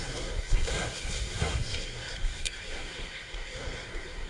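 Wind buffeting the microphone over a flowing creek, with a few sharp clicks and knocks of gear being handled.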